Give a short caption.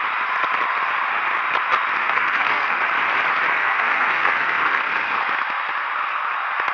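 TOMIX 189 series N-gauge model train running along the track, heard from a camera riding on it: a steady rushing noise from motor and wheels on rail, with a few faint clicks.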